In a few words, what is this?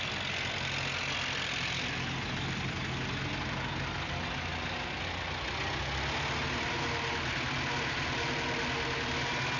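tractor engine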